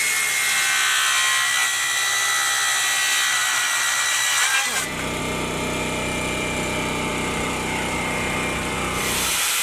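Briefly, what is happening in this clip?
Corded circular saw running and cutting across a thick birch slab, a steady machine sound with the blade in the wood.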